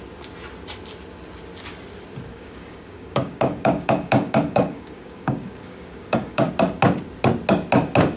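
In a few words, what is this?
mallet and gouge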